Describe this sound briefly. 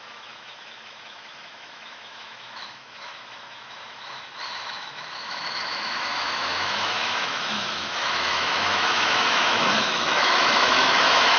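1988 Mack RD688S tri-axle dump truck manoeuvring.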